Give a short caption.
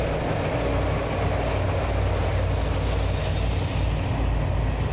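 A train passing close by.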